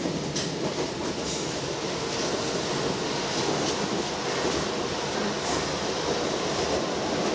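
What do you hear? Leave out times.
Subway train running, heard from inside the carriage.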